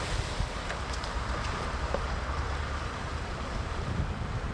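A Lada 111 (VAZ-2111) estate car driving slowly through a large muddy puddle, its tyres churning and splashing water over the low, steady run of the engine.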